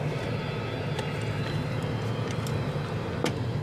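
Low steady background noise, then two sharp clicks near the end, the first much louder: a CB radio microphone's push-to-talk key being pressed ahead of a modulation test.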